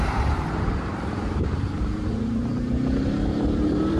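A pickup truck passing close by, its tyre and engine rush fading over the first second or so, then a vehicle engine rising steadily in pitch as it accelerates from about two seconds in. Wind buffets the microphone with low thumps.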